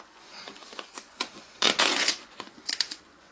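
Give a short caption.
Hands working insect-screen mesh and self-adhesive hook-and-loop strips against the walls of a plastic container: irregular rustles, scrapes and short tearing rasps.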